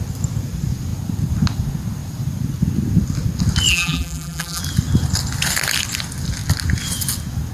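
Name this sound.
bird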